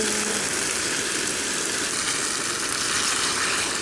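Spaghetti and cream sauce sizzling in a small frying pan over a portable gas canister stove, being stirred with tongs; a steady hiss that eases slightly near the end.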